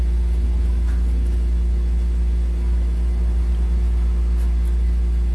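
Steady low hum with a few constant higher tones above it, unchanging throughout; no other clear sound.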